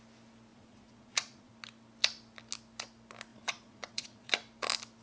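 Fingers poking clear purple crystal slime in its small plastic pot, making a run of short, sharp, wet clicks and pops at uneven spacing, a few a second, from about a second in. A faint steady hum lies underneath.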